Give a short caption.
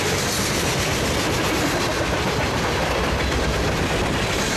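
Loaded freight cars rolling past on a curve: a steady loud rumble and clatter of steel wheels on rail, with thin, high wheel-flange squeals coming and going as the wheels grind through the curve.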